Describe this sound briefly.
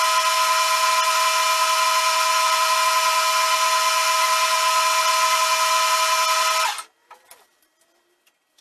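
Multitech 800 (CQ9332A) metal lathe running while cutting aluminium, a steady whine made of several tones.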